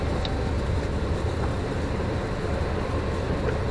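Steady low rumble of a Daihatsu Move (L175) kei car's engine and tyres, heard from inside the cabin as it creeps along on wet pavement.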